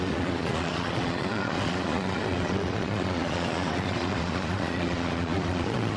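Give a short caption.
Double-stack intermodal freight train's container well cars rolling past, steel wheels running on the rails in a steady, loud, unbroken rush of noise.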